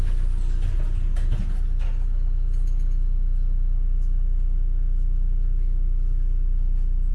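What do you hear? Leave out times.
Inside a moving city bus: the steady low rumble of the engine and road.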